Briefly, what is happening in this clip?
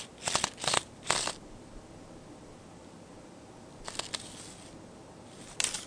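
Pink feather-and-pompom lure of a cat wand toy swishing back and forth over the carpet as it is whipped side to side.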